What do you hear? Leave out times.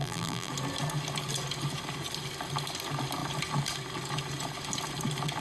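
Fire crackling: a steady hiss with frequent irregular sharp pops and snaps.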